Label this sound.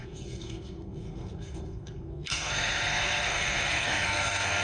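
hair clipper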